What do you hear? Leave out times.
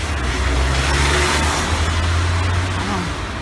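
City street traffic.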